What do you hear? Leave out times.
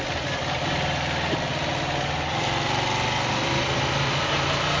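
Motorcycle engine running while riding.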